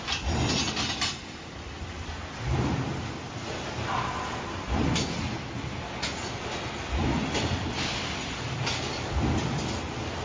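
Industrial workplace noise: a steady rumble with irregular heavy thuds and short bursts of clattering.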